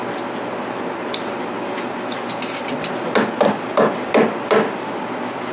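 Scissor blades snipping shut: five sharp clicks in about a second and a half around the middle, after a few lighter ticks.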